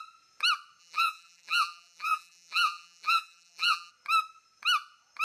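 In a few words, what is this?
toucan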